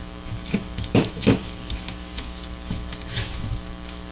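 Hands handling a lithium-ion battery pack's plastic cell holder and its wires: a few light clicks and knocks, the sharpest a little over a second in, and a brief rustle of wires about three seconds in.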